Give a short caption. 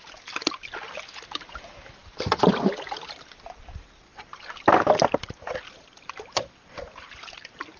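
A canoe being bailed out with a bucket.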